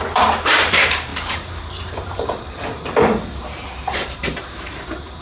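Scattered light clicks and knocks of the boat's electric winch connection being plugged in and handled. No winch motor runs: the winch fails to work, with rust corrosion on its connector contacts.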